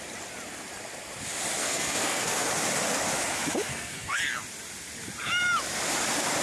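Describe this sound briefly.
Small surf breaking and washing up a sandy beach.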